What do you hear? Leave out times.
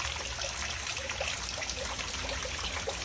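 Water from a lava-rock volcano fountain pouring off a slate ledge in thin streams and splashing into the small pond below.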